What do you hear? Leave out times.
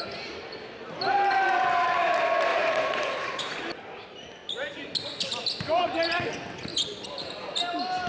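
Basketball bouncing on a hardwood gym court, with sharp knocks throughout, under shouting voices of players and spectators echoing in the gym. Several louder calls stand out.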